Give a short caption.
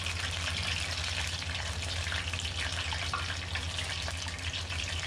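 Battered onion rings deep-frying in hot oil in a wok, a steady dense crackling sizzle, with a low steady hum underneath.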